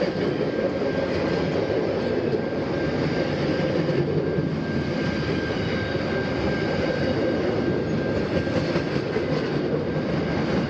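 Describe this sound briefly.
Freight train wagons rolling past: a steady heavy rumble of steel wheels on the rails.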